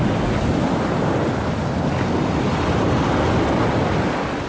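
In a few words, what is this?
ocean waves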